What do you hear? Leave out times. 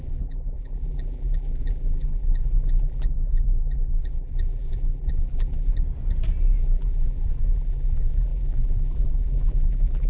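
Car driving slowly with a steady low rumble from engine and road inside the cabin.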